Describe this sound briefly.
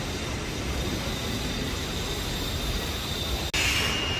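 Steady low rumble and hiss of construction-site background noise.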